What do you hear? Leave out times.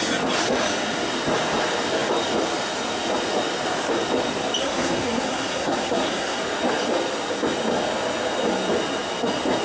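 Fukui Railway 770-series electric tram running on street track, heard from the driver's cab: a steady hum of motors and wheels on the rails.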